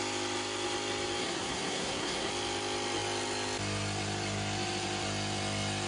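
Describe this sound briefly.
Corded handheld power tool running steadily as it trims the edge of a cat-door opening in a camper wall that was cut a little too small.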